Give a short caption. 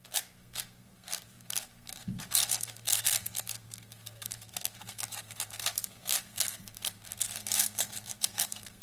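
Plastic clicking and clacking of an 8x8 puzzle cube's layers being turned by hand, in irregular runs of quick turns with short pauses between them.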